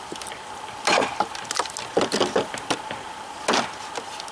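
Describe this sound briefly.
Large cKc Voyager chopping knife striking a painted 2x4 in light, mostly wrist-driven chops: a run of sharp wooden knocks at irregular intervals, some in quick pairs.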